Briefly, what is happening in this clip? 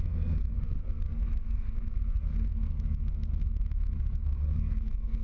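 JCB Fastrac 3230 tractor's diesel engine running steadily under load as the tractor drives across a paddock, heard from the bonnet as a heavy low rumble.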